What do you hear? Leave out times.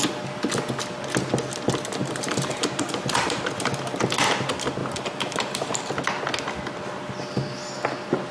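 Screwdriver clicking in the screws of a Makita hammer drill's aluminium gear housing, with scattered knocks as the drill body is shifted and turned on the wooden workbench.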